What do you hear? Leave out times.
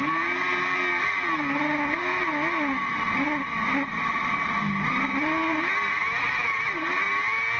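Car cross buggy's engine heard from onboard, its pitch climbing and falling again and again as it accelerates and lifts off around a dirt track, with a steady high rush above it.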